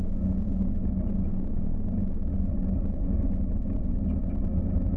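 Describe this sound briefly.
A buggy's engine running steadily and loudly while it is being driven, its pitch shifting a little.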